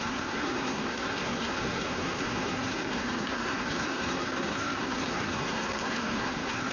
rain and thunder from outdoor break area
Rain and thunder recorded at an outdoor break area outside a workplace
thunder, patio, ambience, work, outdoor, field-recording, weather, rain, nature